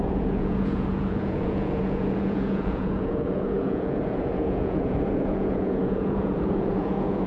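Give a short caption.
Clicks and knocks of a ship's interior door being unlatched and pushed open.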